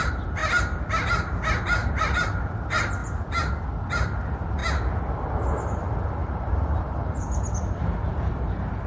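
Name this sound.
crow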